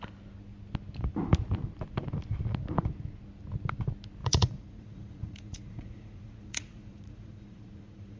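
A toddler eating mashed food with his hands: a busy run of short wet smacks and clicks from his mouth and food-covered fingers as he chews, mostly in the first half, then a single sharp click about six and a half seconds in. A faint steady low hum sits underneath.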